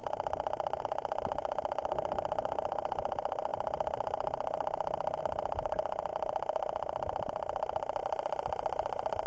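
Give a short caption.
Steady rushing, fluttering noise of river current flowing over an underwater camera, with a strong midrange hum.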